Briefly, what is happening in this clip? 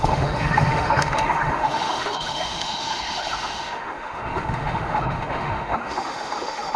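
Scuba diver breathing through an open-circuit regulator underwater.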